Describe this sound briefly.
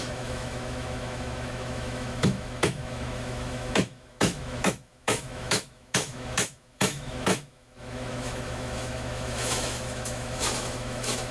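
Claw hammer driving nails into wooden framing: sharp strikes come in several runs of quick blows, with pauses between them. A steady hum sits underneath.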